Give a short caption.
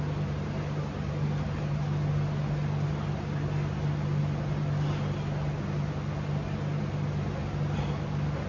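Window air conditioner running with a steady low hum and fan rush, with a few faint clicks over it.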